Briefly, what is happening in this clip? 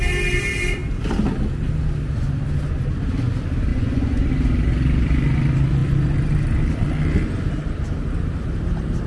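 City street traffic: a steady rumble of passing cars and motorbikes.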